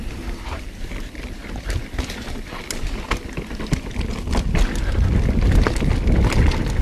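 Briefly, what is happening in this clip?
Mountain bike riding downhill on a rough trail: wind noise on the microphone with the tyres running over dirt and rocks, and the bike rattling in frequent sharp clicks and knocks.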